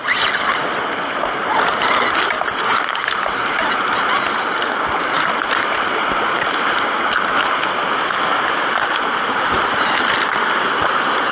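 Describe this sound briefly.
Axial SCX10 RC rock crawler driving over loose river rocks: frequent sharp clacks of stones and tyres against rock over a steady rushing noise.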